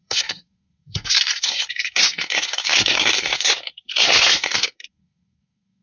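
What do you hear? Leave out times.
Sticker sheets being handled and flipped over, crinkling in three bursts.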